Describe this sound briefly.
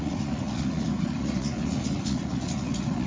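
A steady low rumbling hum runs unbroken throughout, with faint scattered high-pitched clicks and crackle over it.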